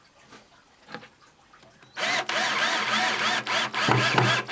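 Power drill driving a wood screw through the back panel into the chipboard side of the cabinet. The motor starts about halfway in and runs for nearly three seconds, with a brief dip near the end.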